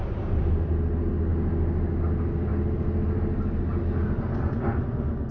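City bus running as it sets off, heard from inside the passenger cabin: a steady low hum with road and cabin noise over it.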